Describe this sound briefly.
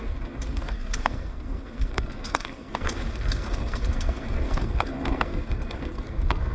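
Cannondale Claymore mountain bike running fast down a dirt singletrack: tyres rumbling over the ground, wind on the microphone, and constant rattling and clacking over the bumps, the chain slapping about with no chain guide fitted.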